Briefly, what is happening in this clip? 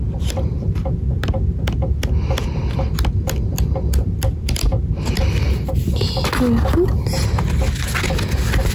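Paper and card being handled: an album's card sleeve, booklet and photobook pages rustling, sliding and tapping, with many small sharp clicks throughout.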